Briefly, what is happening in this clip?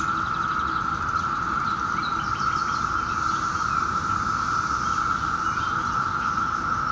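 Chorus of Brood X 17-year periodical cicadas.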